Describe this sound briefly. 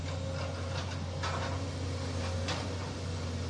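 Case CX220C hydraulic excavator's diesel engine running steadily under load with a deep hum and a thin, steady higher whine.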